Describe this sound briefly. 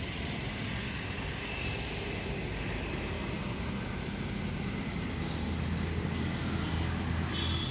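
KTM Duke 390's single-cylinder engine idling steadily, louder for a while as the exhaust side comes close.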